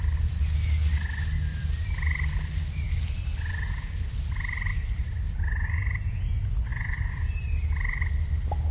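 Frogs croaking in a steady series of short, rasping calls, about one or two a second, played as part of a light show's soundtrack over loudspeakers, over a steady deep low rumble.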